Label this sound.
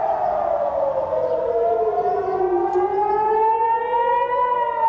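air raid siren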